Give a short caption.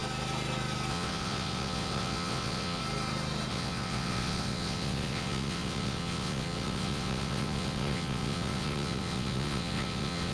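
Husqvarna riding lawn mower's engine running steadily as it drives along, heard from the seat.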